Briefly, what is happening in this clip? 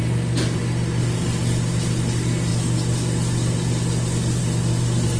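Steady low machine hum in a small bathroom.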